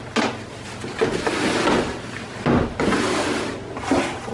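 Handling of a cardboard box and a cloth helmet bag as a bagged motorcycle helmet is lifted out: rustling with a few light knocks, the sharpest about two and a half seconds in.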